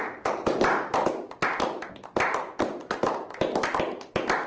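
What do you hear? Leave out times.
A small group of men clapping a slow clap.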